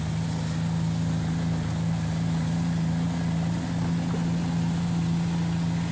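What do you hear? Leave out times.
Heavy diesel truck engine running downhill on its Jake brake (engine compression brake).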